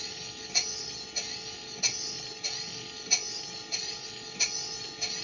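Live-steam model beam engine running fairly fast, still new and not yet run in, with a regular click about every two-thirds of a second, each followed by a short hiss.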